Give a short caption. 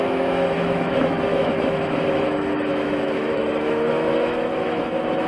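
Inline-four motorcycle engine running at a steady speed in traffic, over wind and road noise.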